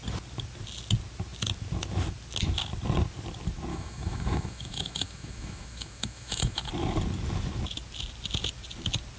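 Small scissors snipping through fabric in short, irregular cuts, heard close up as sharp little clicks. The sharpest snip comes about two and a half seconds in.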